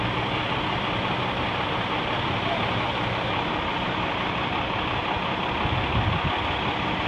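An engine running steadily, a low hum under a broad hiss, with some irregular low bumps in the last few seconds.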